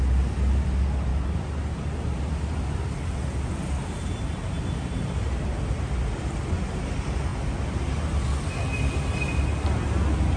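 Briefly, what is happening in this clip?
Steady low rumble of city street traffic.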